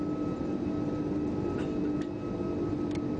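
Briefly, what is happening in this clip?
Airbus A340-600's Rolls-Royce Trent 500 turbofan engines running at takeoff power, heard inside the cabin: a loud, steady engine noise with several held tones. A few faint clicks come through.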